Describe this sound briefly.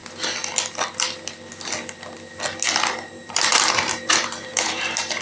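A squishy's plastic packaging bag crinkling and crackling irregularly as it is handled and pulled at to get it open.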